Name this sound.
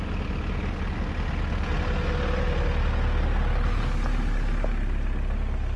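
truck engine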